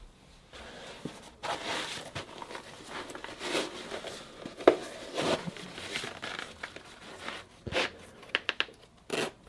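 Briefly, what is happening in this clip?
Rustling and scuffing of red Salomon trail-running shoes being pulled onto the feet and tugged into place, in quick irregular strokes.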